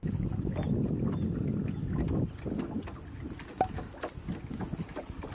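Open-water ambience aboard a small boat: wind on the microphone and water lapping at the hull, with a steady high hiss and scattered light knocks and ticks. It cuts in abruptly a quarter second in.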